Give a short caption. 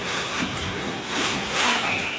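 Leaves rustling in short irregular bursts as ivy is handled.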